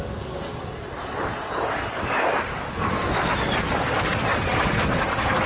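USAF F-35A Lightning II's single F135 afterburning turbofan at high power, growing steadily louder, with a rough crackle setting in about halfway.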